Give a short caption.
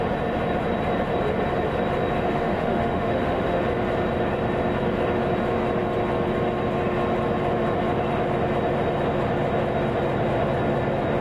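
EMD SD50 diesel-electric locomotive running steadily with the train under way, its 16-cylinder EMD 645 diesel engine giving an even, unchanging drone.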